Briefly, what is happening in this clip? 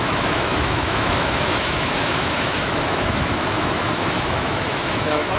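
Ocean surf breaking and churning over a rocky shore: a continuous, dense wash of white water at a steady level.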